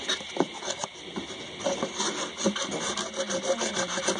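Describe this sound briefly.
A thin blade sawing back and forth through cardboard.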